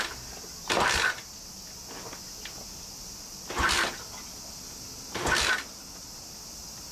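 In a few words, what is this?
motorcycle kick starter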